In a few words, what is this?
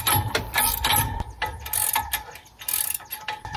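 ratchet wrench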